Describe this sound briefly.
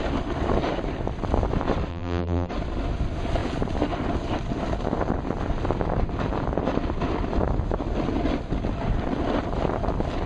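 Wind buffeting the microphone over the steady scraping hiss of a snowboard sliding and carving on packed snow during a run down the slope.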